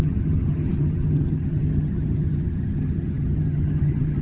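Steady low rumble of an Airbus A330's jet engines and airflow, heard from inside the passenger cabin on approach to landing.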